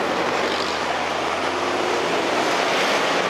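A heavy road vehicle's engine running, a steady low drone with street traffic noise around it.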